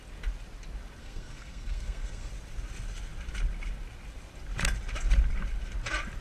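Mountain bike ridden fast down a rough dirt trail, heard from a helmet camera: a steady low rumble of wind and tyres, with the bike rattling and knocking over the ground. The sharpest knocks come about five seconds in and again a second later.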